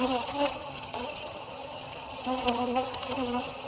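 Honey bees buzzing over the exposed frames of an open hive: a steady, wavering hum of a strong, crowded colony, swelling and easing as the bees move.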